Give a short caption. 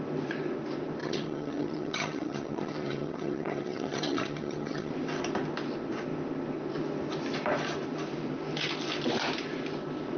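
Scattered light clicks and knocks of a metal muffin tin and a knife being handled on a kitchen counter while cookie dough is pressed into the tin's cups.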